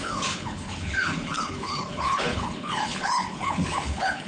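Phu Quoc ridgeback puppies whimpering and squeaking in a rapid string of short, high, falling cries, with one short sharp sound about halfway through.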